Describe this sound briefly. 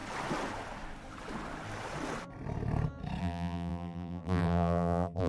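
Lion growling.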